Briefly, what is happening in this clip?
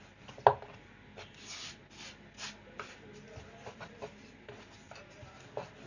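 Hands rubbing flour over a wooden board and patting and moving rounds of rolled dough on it, with scattered soft knocks on the wood.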